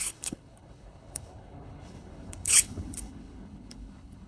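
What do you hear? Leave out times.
Pins pushed through paper strips into a foam pinning board, with fingers pressing and sliding on the paper: a series of short scratchy crackles and faint rubbing.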